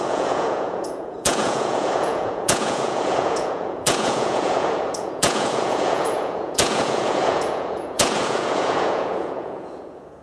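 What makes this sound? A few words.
pistol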